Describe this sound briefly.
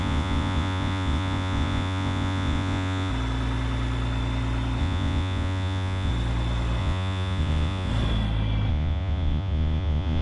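2003 Western Star quad-axle dump truck's diesel engine running while the dump bed is raised.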